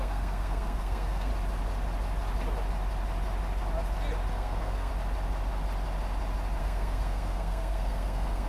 Heraklion Airport, Heraklion, Crete, parking lot for buss - lows of a bus
vacationer getting on coach buses. asking the drivers to which hotels they are going. people walking in front of the microphones, gating the high frequencies. interesting, human high pass filter. full low end coming from the bus engine